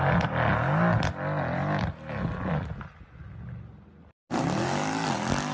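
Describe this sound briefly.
Mercedes-AMG C63 V8 engines revving hard in three short scenes. First comes a low rumble.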